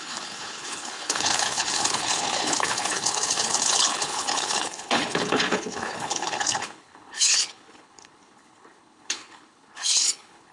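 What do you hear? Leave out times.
Simmering liquid in a stainless steel pot on a gas stove, bubbling and hissing in two long stretches. Between and after them come sharp clinks of the metal lid and a ladle against the pot.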